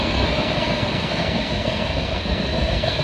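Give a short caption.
Canadian National manifest freight train's cars rolling past close by: a loud, steady noise of steel wheels running on the rails.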